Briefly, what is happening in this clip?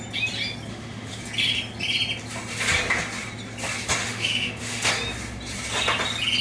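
Caged domestic canaries calling in short repeated bursts of high chirps, with scattered clicks and knocks from the wire cages, over a steady low hum.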